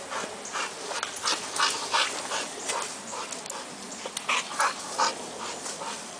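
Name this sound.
dog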